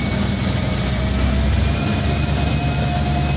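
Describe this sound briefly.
Korail diesel locomotive hauling a Saemaeul train as it pulls away.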